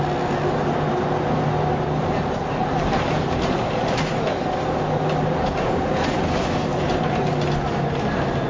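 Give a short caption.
Cabin sound of a Hess lighTram trolleybus on the move: the electric traction drive hums in several steady tones over road and tyre noise.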